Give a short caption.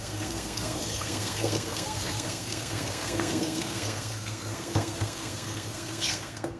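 Tap water running into a stainless steel kitchen sink over chopped vegetable pieces in a plastic colander, a steady splashing hiss.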